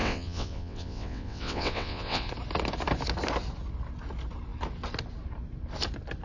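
Scattered clicks and rustles of small items and packaging being handled, over a steady low background hum; busiest from about one and a half to three and a half seconds in.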